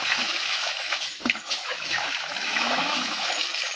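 Water scooped from a ditch with a bowl and poured over a small dog, splashing and trickling back into the water. There is a sharp knock about one and a half seconds in.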